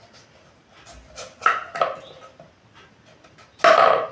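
Knife cutting through ash gourd pieces on a wooden chopping board: a few short cuts, two close together about halfway through and a louder one near the end.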